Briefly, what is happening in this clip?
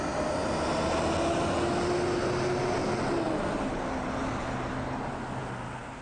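Heavy diesel truck engines running loudly.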